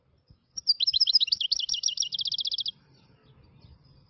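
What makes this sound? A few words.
goldfinch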